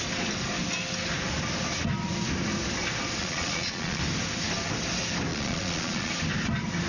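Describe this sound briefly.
Forge-shop noise at a CNC hydraulic die forging hammer: a loud, steady hiss.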